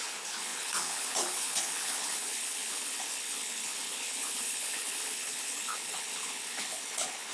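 Bathtub faucet running, a thin stream of water splashing steadily into shallow bath water, with a few short clicks about a half to one and a half seconds in and twice more near the end.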